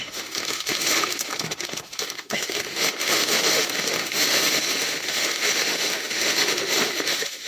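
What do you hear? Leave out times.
Plastic mailer bag crinkling and rustling as it is pulled open and handled, in an irregular run with a couple of brief pauses.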